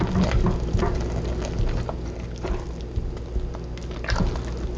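A silicone spatula stirring and scraping thick hot-process soap paste in a crock pot, with lumps of hard oil mixed in. It makes soft, irregular squelches and small clicks against the pot, busiest in the first second or so and again about four seconds in.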